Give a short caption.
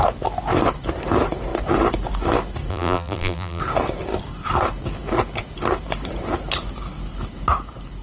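Close-miked biting and chewing of a soaked white block of edible chalk-type mineral: wet crunches and crackles bite after bite, with mushy chewing between.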